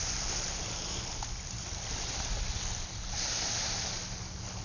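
Wind and water noise at a rocky saltwater shore, with wind rumbling on the microphone and a low steady hum beneath.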